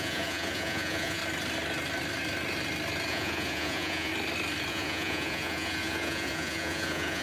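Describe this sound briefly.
Truck-mounted borewell drilling rig drilling rock, a loud rapid hammering with a rush of compressed air blowing dust and cuttings out of the borehole.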